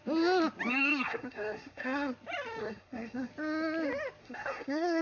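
Weimaraner puppies whining and moaning, a quick string of high, arching cries that rise and fall in pitch, one after another. The uploader takes this crying for hunger, with the mother not letting them feed.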